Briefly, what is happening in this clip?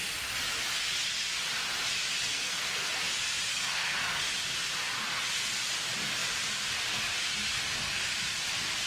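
Steam tank locomotive hissing loudly as it lets off clouds of steam while moving slowly.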